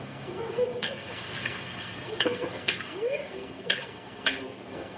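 A spatula stirring and scraping fried noodles (mie goreng) in a wok over a steady frying sizzle, with several sharp clacks as the spatula strikes the wok at irregular intervals.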